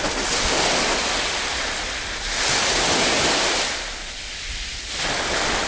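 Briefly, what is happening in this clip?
Sea surf washing on a beach, the noise swelling and fading in slow surges, with splashing as a swimmer wades out through the shallows.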